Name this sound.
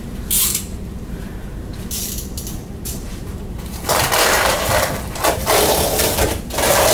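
aluminium parts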